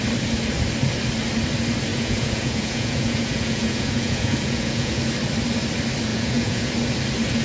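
Steady electric hum over an even rushing noise, typical of a kitchen appliance fan running at a constant speed, with no clear breaks or knocks.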